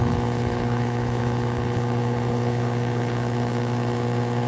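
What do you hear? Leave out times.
Steady electrical mains hum from the amplified sound system: a low, even buzz with many overtones.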